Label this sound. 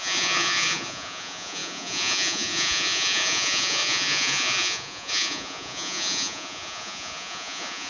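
angle grinder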